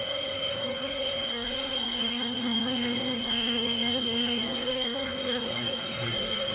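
Electric hydraulic pump motor of a vehicle lift running to raise a car: a steady electric hum with a high whine over it.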